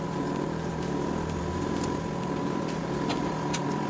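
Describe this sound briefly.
Steady machine drone from tyre-shop equipment, running unchanged throughout.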